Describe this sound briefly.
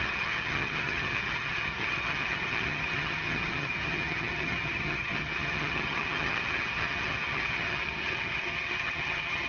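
Sport motorcycle at speed on a racetrack: a heavy, steady wind rush over the microphone.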